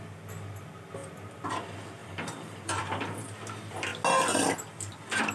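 Wooden spoon stirring a thin cornflour-and-sugar-syrup mixture in a metal kadai, scraping and knocking against the pan in short bursts, with one louder clatter about four seconds in.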